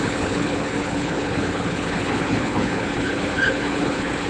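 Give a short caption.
JCB JS140 tracked excavator's diesel engine running steadily with a constant hum as the machine moves on its tracks.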